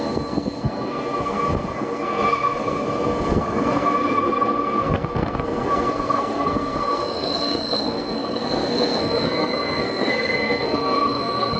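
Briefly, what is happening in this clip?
Nankai Koya Line train running on its steep, sharply curved mountain section: a steady rumble of wheels on rail, with a high wheel squeal on the curves that fades in and out.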